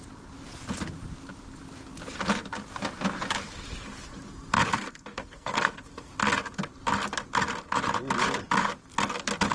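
Irregular rattles, clicks and knocks of gear being handled in a boat over a steady low hum, with the knocks coming thicker and louder in the second half.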